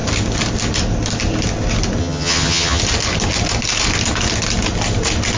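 Paper sticker flakes and a sticker sheet being handled and pressed onto a planner page: light rustling and crinkling with small taps, busier from about two seconds in, with one sharper tap about three and a half seconds in.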